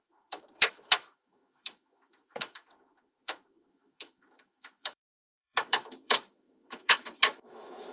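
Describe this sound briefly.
Small metal magnetic balls clicking as they snap onto a slab of magnetic balls.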